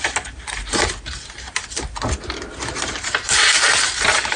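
Paper and card pages of a handmade junk journal being handled and turned: scattered light clicks and taps, with a louder rustle of a page turning about three and a half seconds in.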